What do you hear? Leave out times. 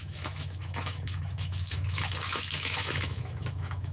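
Packaging being torn and crinkled by hand in irregular short rips and rustles.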